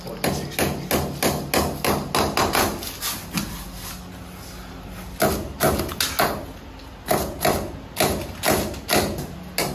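Hammer tapping in quick runs of sharp strokes, about three a second: a run of eight or so strokes, a pause of about two seconds, then a longer run.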